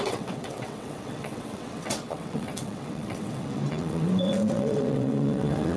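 Route bus's folding front door knocking shut with a few sharp clacks, then the bus's engine revving up with a steadily rising pitch as it pulls away from the stop, a brief two-note steady tone sounding over it.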